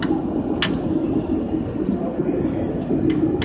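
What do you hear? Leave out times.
Steady low mechanical rumble throughout.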